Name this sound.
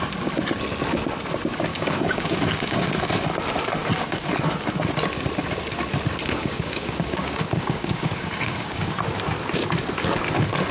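horse hooves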